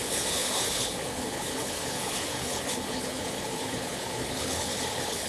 Soundscapes > Urban
Blacksmith nearby 1
Furnace noise. Grinding. Hammering. The blacksmith instructs his apprentice. Some birdsong in the background.
soundscape, ambience, field-recording, blacksmith